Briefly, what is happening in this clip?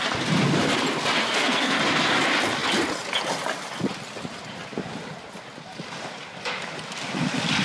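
Old concrete silo cracking and crumbling as it gives way, a long rumbling stretch full of cracks.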